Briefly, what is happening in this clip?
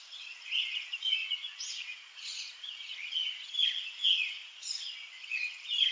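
Birds chirping and singing outdoors, a steady stream of short, overlapping high calls.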